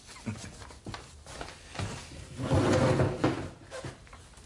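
Handling and movement noises: paper rustling and a man settling into a seat, with a louder creak about three seconds in.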